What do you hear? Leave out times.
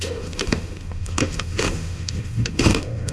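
Clicks, knocks and scrapes of hands working the breakers of a meter-main panel and gripping a generator cord's twist-lock plug in its power inlet box, over the steady low hum of a DuroMax XP16000iH inverter generator running at high idle.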